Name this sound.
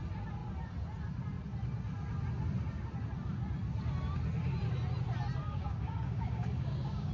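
crowd chatter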